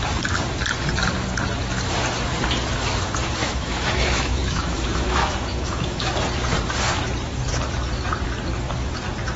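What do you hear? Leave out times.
A cat lapping water from a drinking glass.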